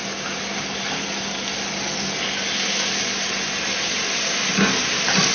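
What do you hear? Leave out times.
Fried eggplant pieces sliding from a plate into a hot frying pan of coconut-water and soy sauce.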